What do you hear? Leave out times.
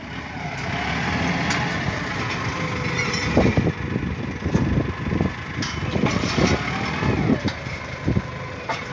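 DDIPL DD950B pile driver running with a steady whine and scattered irregular clanks as a steel guardrail post is set under its hammer.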